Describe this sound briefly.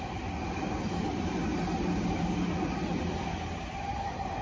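Electric commuter trains passing each other, the near one running close by: a steady rumble of wheels on rail with a faint steady tone.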